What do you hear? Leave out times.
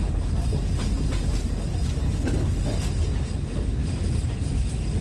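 Narrow-gauge Alishan Forest Railway hinoki-wood carriage running on the rails, heard from inside: a steady low rumble of wheels on track with scattered clicks from rail joints.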